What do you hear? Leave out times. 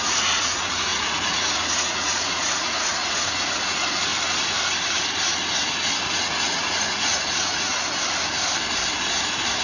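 Ecoquip vapor abrasive blaster nozzle spraying a wet crushed-glass slurry against painted truck sheet metal.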